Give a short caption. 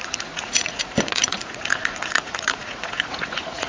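A ragdoll cat eating dry kibble, crunching it noisily: a run of irregular crisp crunches and clicks.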